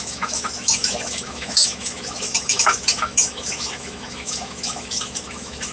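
Fork scraping and clicking against a small glass bowl, with wet, close-up mouth sounds of eating. A few sharp clicks stand out, the loudest about a half and one and a half seconds in.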